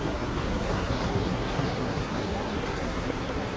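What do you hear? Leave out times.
Steady rush of sea surf breaking on the rocky shore, mixed with wind.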